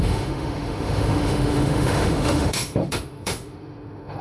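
A steady low machine rumble, then four sharp metallic hammer strikes on steel formwork hardware in the last two seconds, the first three coming in quick succession.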